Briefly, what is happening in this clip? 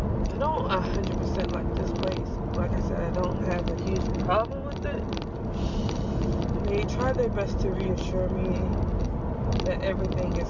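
Steady rumble of a car's road and engine noise heard inside the cabin, with short bursts of a woman's voice now and then.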